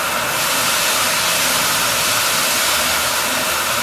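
Hot-air rework station's nozzle blowing a steady hiss of hot air, airflow set a little over 4, onto a pen drive's controller chip to melt its solder and lift it off the board. The hiss grows a little brighter about half a second in.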